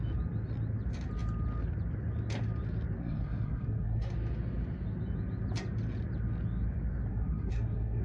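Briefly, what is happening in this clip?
Boat engine running with a steady low hum.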